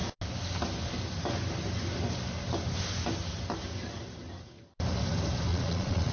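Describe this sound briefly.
Sliced onion, garlic and chillies sizzling in butter in a coated wok while a metal spatula stirs them.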